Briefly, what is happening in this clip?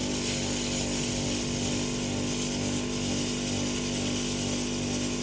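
Plasma cutter with a built-in air compressor cutting through steel plate: a steady hiss of the arc and air over a low, even buzzing hum.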